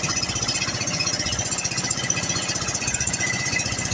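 Outrigger boat's inboard engine running steadily under way, with a rapid, even beat.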